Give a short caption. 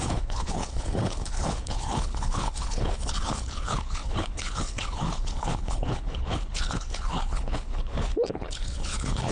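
A person chewing mouthfuls of frosty, snow-like ice: a dense, continuous run of small crisp crunches.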